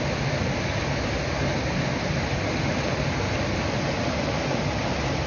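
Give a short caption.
Steady rushing noise of river water, even in level throughout.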